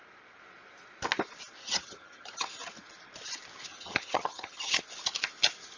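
A folded paper instruction leaflet being handled and folded up, a run of crisp rustles and crackles that starts about half a second in and stops near the end.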